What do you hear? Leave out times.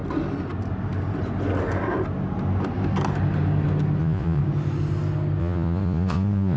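Pencil scratching and tapping as it is traced round a wooden template held on a model airplane's wing.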